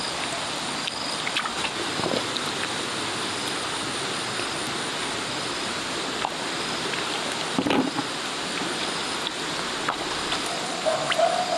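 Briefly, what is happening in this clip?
Hands sloshing and squelching through shallow water and soft mud while digging for mussels, with a few short splashes.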